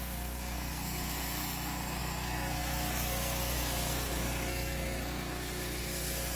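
A small petrol engine, most likely a gas pressure washer's, runs at a steady speed, with an even hiss over its hum.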